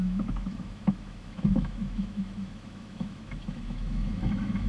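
Off-road 4x4's engine running at low speed along a muddy track, with a couple of sharp knocks from the body and suspension over the ruts, about one and nearly two seconds in. A held tone stops just after the start.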